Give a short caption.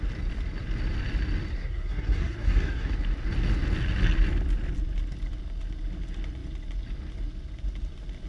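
BMW R1200GS Adventure's boxer-twin engine running on a dirt track, with wind noise on the microphone.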